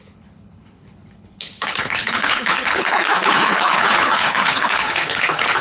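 A group of office workers suddenly breaks into loud clapping and cheering about one and a half seconds in, after a quiet stretch of room tone.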